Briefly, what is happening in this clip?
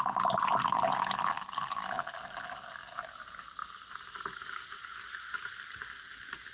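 Carbonated energy drink poured from a can into a glass tumbler.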